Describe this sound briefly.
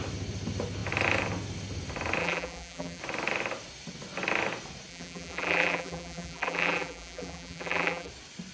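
Rear wheel of a 1998 Yamaha XTZ660 Ténéré turned round by hand.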